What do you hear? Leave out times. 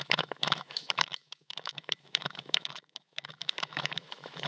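Irregular crunching and rustling from a player moving on foot: footsteps on dry dirt and grass, and gear rubbing near a head-worn camera.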